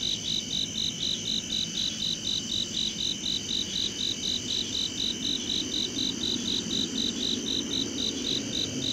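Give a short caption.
Summer night chorus of crickets and other insects.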